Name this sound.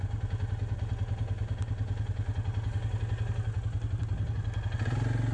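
ATV engine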